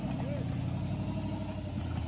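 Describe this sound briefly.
Lifted off-road Jeep on big tyres crawling up a rock trail, its engine running under load and revving up and down. The sound grows louder as the Jeep comes close.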